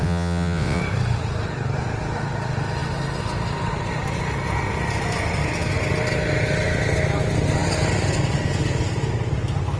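Steady low rumble of outdoor background noise, with faint voices far off.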